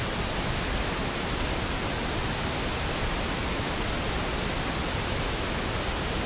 NOISE-PINK-10VU
10dBVUfs, Noise, Pink